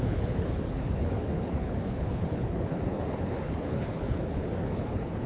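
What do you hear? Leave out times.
Wind buffeting the microphone over the rush of water from a motor yacht under way.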